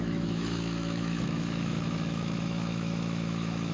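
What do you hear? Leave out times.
Tuned Mitsubishi Lancer Evolution VIII MR FQ-320's turbocharged four-cylinder engine idling, loud and steady, through a side-exit exhaust.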